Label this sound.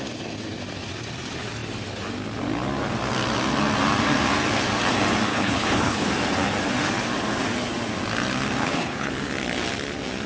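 motorcycle engine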